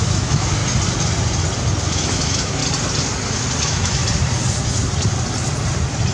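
Steady outdoor background rumble and hiss, with a few faint clicks near the end.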